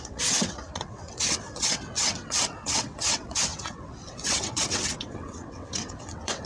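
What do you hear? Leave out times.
Carrot being grated on the medium holes of a metal box grater.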